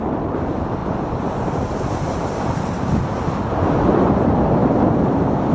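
Sport toboggan runners hissing over packed snow at about 30 km/h, mixed with wind rushing over the microphone. The rush grows a little louder about four seconds in.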